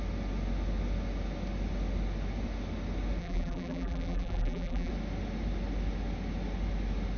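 Steady low rumble of a running engine, even throughout, with no distinct knocks or clicks.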